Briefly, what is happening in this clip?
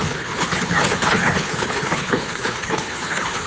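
Concrete mixer truck's engine running while wet concrete pours down the discharge chute and splatters onto a bed of stones, a steady rushing noise with a few sharp knocks.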